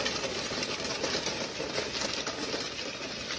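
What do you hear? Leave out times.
A child's electric ride-on toy tractor runs steadily, towing a chain of plastic trailers over a dirt track.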